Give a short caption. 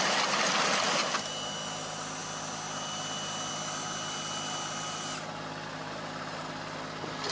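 Farm machine's engine running steadily with a mechanical clatter.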